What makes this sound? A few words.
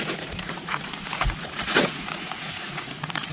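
plastic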